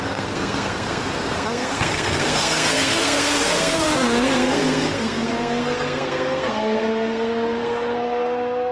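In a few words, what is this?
race car engine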